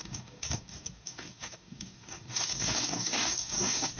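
Thin plastic shopping bag crinkling and rustling as a cat pushes its head into it: a few faint scattered crinkles at first, then steadier, louder rustling from a little past halfway.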